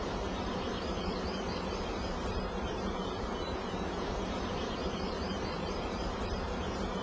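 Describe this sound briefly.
Honeybees buzzing in a steady hum around an open hive.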